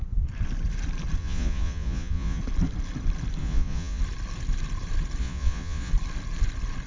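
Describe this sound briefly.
Spinning reel being wound in to retrieve a feeder rig.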